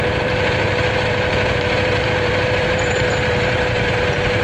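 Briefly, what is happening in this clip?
Buell 1125R motorcycle's V-twin engine running steadily at low speed, with a constant hum.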